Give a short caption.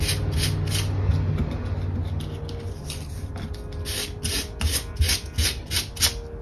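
Sandpaper scuffing the shiny side of a white inflatable-hot-tub repair patch by hand.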